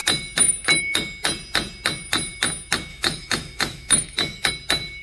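Brass hammer striking the threaded end of a Chevrolet Silverado's front axle shaft in quick, even blows, about three a second, each with a metallic ring. The axle is stuck in the hub and is being driven inward through it. The blows stop shortly before the end.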